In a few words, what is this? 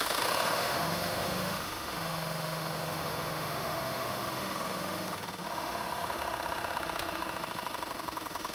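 steam engine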